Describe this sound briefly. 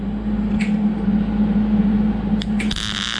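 Steady hum from a tool held at the aluminium turbo actuator housing, with small metal clicks and scrapes as a pick works at the part in the vise.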